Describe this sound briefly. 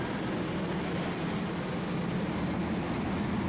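Amtrak Pacific Surfliner passenger cars rolling past on the rails: a steady rumble of wheels and running gear, with a low hum underneath.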